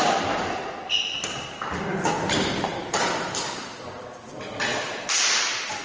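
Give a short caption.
Badminton rackets striking a shuttlecock back and forth in a fast doubles rally: a quick series of sharp hits, some with a short ringing ping, echoing in a large hall. Players' shoes on the wooden floor add thuds between the hits.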